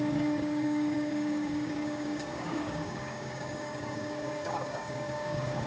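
CNC router spindle running with its bit cutting acrylic sheet: a steady whine of several fixed tones over a rough cutting noise. The lowest tone drops away about three seconds in.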